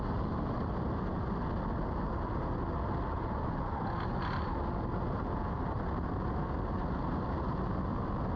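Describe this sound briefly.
Locost race car's engine running hard at high revs, heard from the open cockpit over a steady rush of wind.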